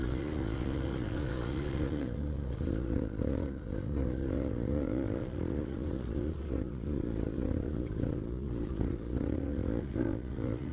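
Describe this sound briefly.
Honda CRF150L dirt bike's single-cylinder four-stroke engine running under the rider's throttle.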